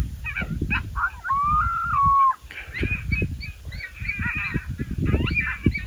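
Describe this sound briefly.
A chorus of animal calls: many short, overlapping yelping calls.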